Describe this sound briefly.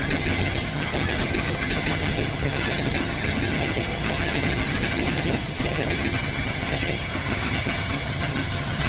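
Passenger train coaches rolling past at speed, their wheels clattering in a steady clickety-clack over the rail joints above a constant rolling rumble.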